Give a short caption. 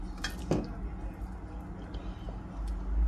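Wet squishing of bare hands working chili seasoning into cut cucumbers for cucumber kimchi in a stainless steel bowl, with a few light clicks and knocks.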